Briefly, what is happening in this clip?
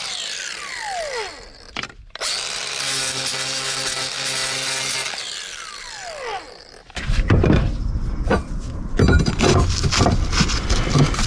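Cordless angle grinder cutting a notch in a concrete roof tile in several short runs, each ending in a falling whine as the disc spins down.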